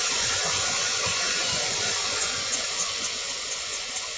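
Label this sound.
hot air station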